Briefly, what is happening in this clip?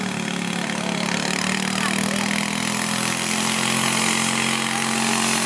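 Modified lawn tractor engine running hard under load while pulling a weight-transfer sled, a loud, steady engine note that holds its pitch.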